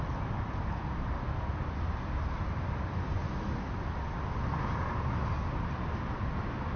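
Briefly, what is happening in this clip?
Steady low rumble of distant road traffic from an elevated highway, with no distinct events standing out.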